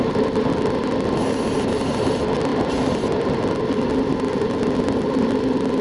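Wind and road noise from a camera mounted on a road bike, sped up twenty times into a steady, dense rumble with a constant hum running through it.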